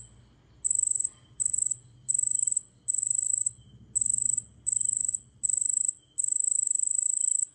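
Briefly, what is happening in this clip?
Cricket singing with its forewings held raised.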